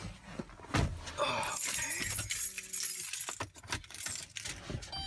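Handling noise inside a car: a loud thump about half a second in, then a bright rattle and scattered clicks.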